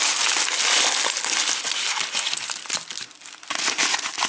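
Crinkling and rustling of white packing wrap being pulled off lock cylinders, thinning out near the end to scattered small clicks and metallic clinks as the lock parts come loose onto the table.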